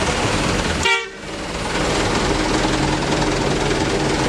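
Mitsubishi Fuso Canter light truck driving slowly past with its engine running and a horn sounding. There is a sudden loud pop about a second in, then a brief dip before the steady sound returns.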